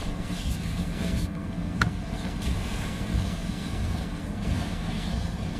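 Steady low hum of a Chinese diesel heater running in the truck bed, with the rustle of a sleeping bag as someone shifts about and climbs out of it. A single sharp click about two seconds in.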